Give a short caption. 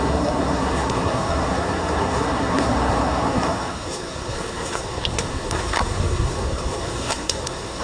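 A steady buzzing hum.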